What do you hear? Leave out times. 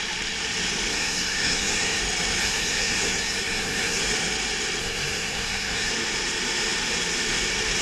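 Go-kart engine running at racing speed, heard from on board the kart and mixed with wind noise on the camera's microphone: a steady, noisy drone.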